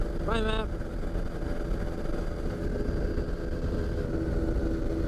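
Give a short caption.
Flexwing microlight's engine running in steady cruise, a continuous even drone with wind rushing past the open cockpit.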